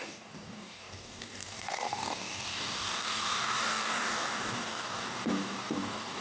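Carbonated Ramune soda poured from a can into a glass, foaming up: a fizzing hiss that swells and then slowly fades, with two light clicks near the end.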